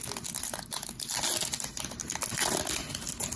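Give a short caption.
Foil wrapper of a Prizm football card pack being torn open and crinkled by hand.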